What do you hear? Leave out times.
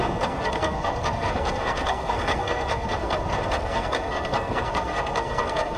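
SECR H Class 0-4-4 tank steam locomotive No. 263 working along the line, picked up close by a camera mounted on the engine: a loud, steady mix of running noise with no break.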